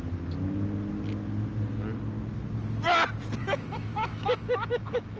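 Steady low hum of a car engine running close by, with two men laughing heartily over it from about three seconds in, in quick repeated pulses.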